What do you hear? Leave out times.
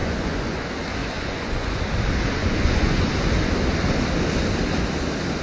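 Sea waves washing in a steady rush of surf that swells and eases, with gusts of wind rumbling on the microphone.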